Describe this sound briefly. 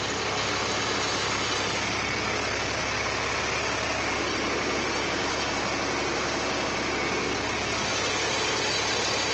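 John Deere 4020's six-cylinder engine running steadily, pulling and driving a New Holland 243 small square baler that is working and baling hay.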